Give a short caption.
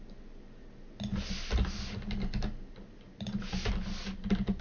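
Computer keyboard keys pressed in irregular clusters as modelling shortcuts are typed, the clicks coming in uneven bursts with short pauses between.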